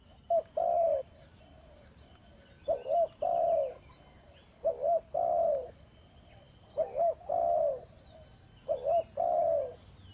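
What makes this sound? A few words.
dove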